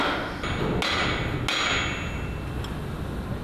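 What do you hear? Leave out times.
Hammer striking steel, driving a pivot pin into an excavator tiltrotator's grapple.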